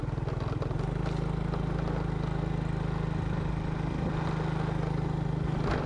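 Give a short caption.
A vehicle engine running steadily, held at an even pitch.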